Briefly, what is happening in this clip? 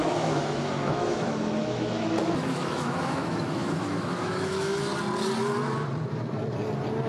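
GT race car engines at racing speed, pitch rising and falling as the drivers accelerate, shift and brake.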